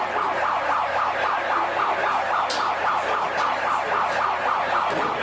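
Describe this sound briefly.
An emergency-vehicle siren sounding steadily and loudly in a fast, rapidly repeating yelp.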